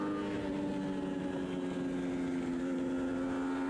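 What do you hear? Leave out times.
2012 Triumph Daytona 675R's three-cylinder engine at racing speed, heard onboard.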